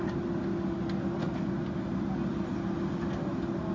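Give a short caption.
JCB 3DX Super backhoe loader's diesel engine running at a steady pitch while the backhoe arm digs, with scattered short clicks and knocks.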